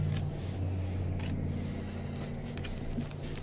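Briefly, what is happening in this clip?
Trading-card pack wrappers crinkling and tearing as baseball card packs are opened, with cards being shuffled and handled; three louder bursts of wrapper rustling stand out.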